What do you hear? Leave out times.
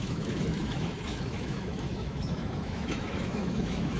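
Railway passenger coaches of a departing train rolling past, a steady rumble of wheels on the rails.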